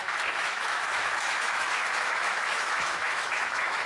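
Audience applauding: a steady patter of many hands clapping that begins to die down near the end.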